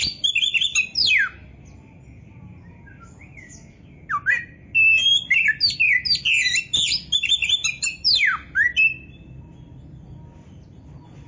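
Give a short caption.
Oriental magpie-robin singing.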